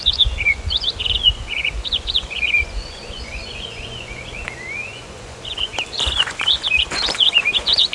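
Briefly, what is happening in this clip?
A small songbird singing two runs of quick, varied chirps.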